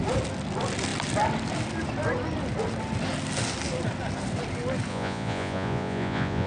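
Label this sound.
voices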